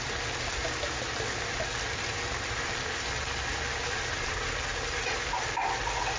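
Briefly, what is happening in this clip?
A pan of sautéed garlic, onions and tomatoes sizzling steadily as it cooks. A few short sharp clinks come now and then.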